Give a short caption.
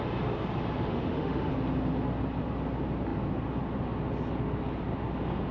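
Dodge Charger Scat Pack's 6.4-litre 392 HEMI V8 and road noise, heard from inside the cabin while cruising steadily at highway speed.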